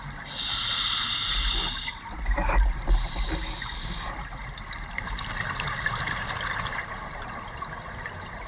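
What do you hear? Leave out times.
Scuba diver breathing through a regulator underwater.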